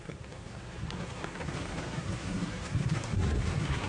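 A low rumbling noise with a hiss over it and a few faint ticks, growing louder in the second half.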